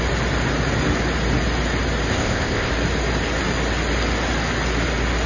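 Steady rain falling in a thunderstorm: an even, constant hiss with a low rumble beneath it.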